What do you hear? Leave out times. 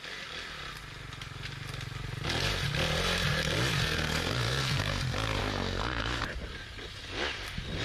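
Enduro motorcycles racing past.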